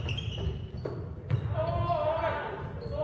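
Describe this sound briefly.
A basketball dribbled and bouncing on a hardwood gym floor during a game, under players' and spectators' voices that echo through a large gymnasium.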